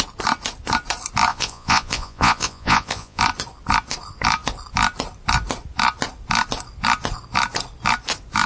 Hand pump oil can squirt 02
Recorded on a Zoom H1n recorder. I squeeze the handle on the oil can and it sputtered oil out.
Lubricants, Metal, Grease, Oiler, Spout, Gun